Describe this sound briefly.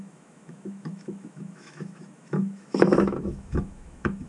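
A small metal hand tool scraping and scratching on a pine board, with irregular knocks and taps of wood on the workbench.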